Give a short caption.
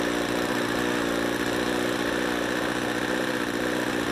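Saito FA-90TS twin-cylinder four-stroke glow engine turning a 14x6 wooden prop, throttled down from high speed to a low, steady idle that wavers briefly as it settles.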